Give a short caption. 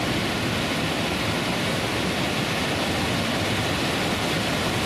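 Waterfall and fast-flowing river water rushing, a steady, unbroken noise.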